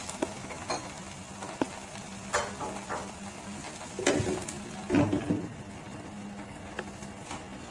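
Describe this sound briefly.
Jianbing batter topped with egg sizzling steadily on an electric pancake pan as the egg cooks through, with scattered clicks and a few louder knocks from handling the pan.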